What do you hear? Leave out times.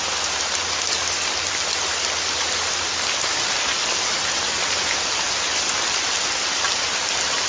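Steady rain falling: an even hiss of many drops, with scattered sharper drop ticks and no change in strength.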